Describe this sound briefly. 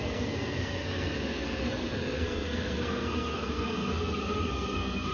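Munich U-Bahn train arriving at the platform and braking. Its electric drive whines in several tones that fall in pitch as it slows, over a low rumble from the running gear.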